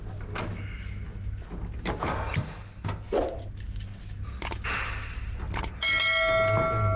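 Metal tools and parts knocking and clinking during engine work, then about six seconds in a piece of metal is struck or dropped and rings like a bell for over a second as it dies away.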